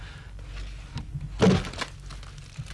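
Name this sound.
thunk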